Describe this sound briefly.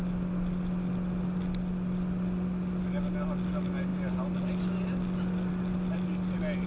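Citroën DS3's 1.6-litre four-cylinder petrol engine pulling steadily at track speed, heard from inside the cabin over road and wind noise.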